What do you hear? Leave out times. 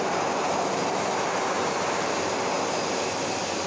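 Steady industrial machinery noise in a pipe-fabrication shop.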